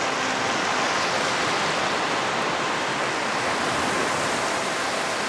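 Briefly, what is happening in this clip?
Sea waves washing onto a beach, a steady rush that rises and falls in slow swells.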